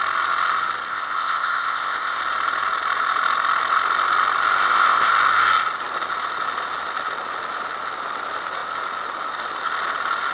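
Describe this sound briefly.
Motorcycle engine and road noise heard through an action camera mounted on the moving bike, a steady mechanical din.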